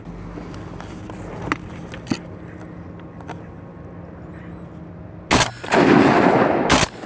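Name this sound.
shotgun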